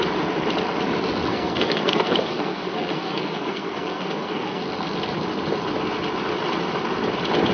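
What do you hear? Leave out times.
Motorcycle being ridden on a rough track.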